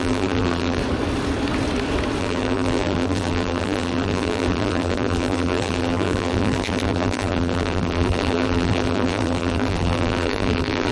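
Mountain bike rolling along an asphalt road, heard from a camera on the bike: steady tyre and wind noise with a faint low hum. A loud sharp click comes about three-quarters of the way in, and a run of quick clicks near the end.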